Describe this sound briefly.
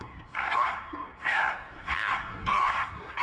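Chimpanzees screaming.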